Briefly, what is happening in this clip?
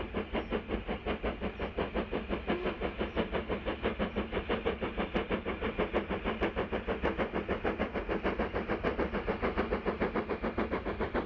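Steam locomotive hauling a freight train and working hard under steam, its exhaust beats coming in a fast, even rhythm and growing slightly louder as it approaches.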